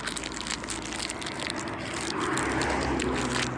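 Biting and crunching into a crispy Butterfinger bar, with the plastic wrapper crinkling: a run of small crackles and clicks. A steady low hum comes in about halfway through.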